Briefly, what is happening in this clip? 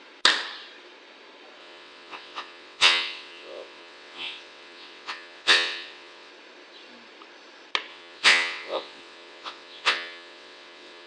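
Hammer blows on the wooden back of a wire brush held as a buffer against a wheel hub, driving the new ABS sensor cap onto the hub bearing.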